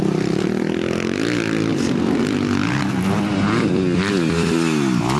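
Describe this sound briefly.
Several motocross bikes' engines revving hard as they pass on the track, their pitch rising and falling with the throttle.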